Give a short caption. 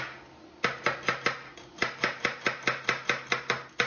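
Chef's knife chopping red onions on a bamboo cutting board.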